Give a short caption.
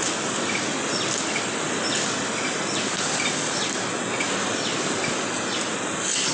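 Rural outdoor ambience: a steady high insect drone with many short clicks and chirps scattered through it.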